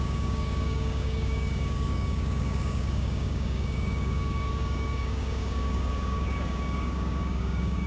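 Steady, loud drone of plant machinery, a belt-driven electric motor running, with a faint constant whine above it.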